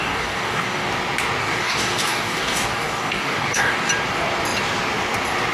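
Dane Technologies PowerPal 1000 battery-powered cart tugger running, a steady mechanical whir with a few sharp metallic clinks as it moves.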